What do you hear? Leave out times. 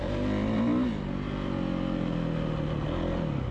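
Dirt bike engine being ridden hard, revving up and dropping back over and over.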